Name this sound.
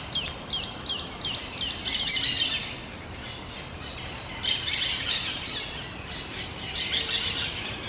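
parakeet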